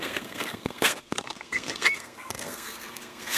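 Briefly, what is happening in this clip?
Miniature pinscher puppies moving about in their bed, with scratching and rustling on the bedding and plastic and a few soft, short, high whimpers and squeaks.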